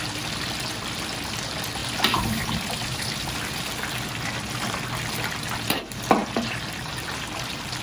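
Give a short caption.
Hot oil in a wok bubbling and sizzling steadily as lobster, Dungeness crab and chicken-wing pieces deep-fry.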